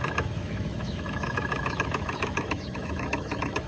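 Cotton candy machine running, its spinner head turning steadily with a mechanical hum and a quick, irregular clicking rattle while sugar floss is spun out.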